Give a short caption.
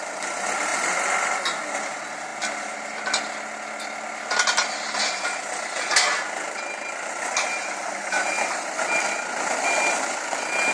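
Forklift engine running steadily as the hydraulic pipe clamp grips and lifts a bundle of steel pipes, with scattered metallic clanks, one sharp strike the loudest.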